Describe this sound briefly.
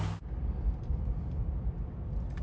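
Car engine running under load in snow, with steady low engine notes under a loud rushing hiss.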